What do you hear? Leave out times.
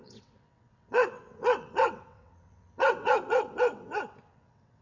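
A dog barking continuously in quick runs of one to five sharp barks.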